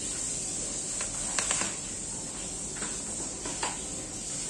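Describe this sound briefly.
Scattered small clicks and taps of hands handling the plastic parts of a Solimo office chair during assembly.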